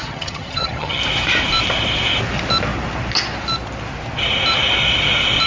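Hospital patient monitor beeping at a regular pace. Twice, a longer, higher hissing sound lasts over a second each time.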